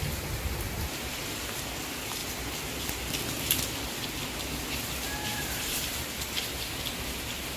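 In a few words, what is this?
rain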